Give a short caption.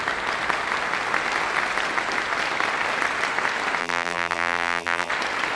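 Audience applauding.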